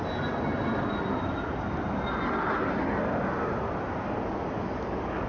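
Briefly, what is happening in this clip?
Boeing 737-800's CFM56-7B turbofan engines running at low taxi thrust.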